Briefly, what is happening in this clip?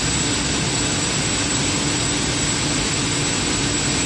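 Paper mill machinery running at a steady drone, with a constant low hum and a thin high whine held over an even rushing noise.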